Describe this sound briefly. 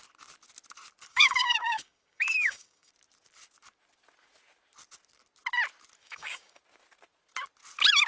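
About four short, high animal calls that fall or waver in pitch, the loudest sounds, over faint clicks and scrapes of a plastic spoon scooping in a plastic mould tray.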